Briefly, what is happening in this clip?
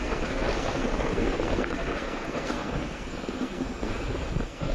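Mountain e-bike rolling over a rough trail: continuous tyre and drivetrain noise with frequent knocks and rattles over bumps.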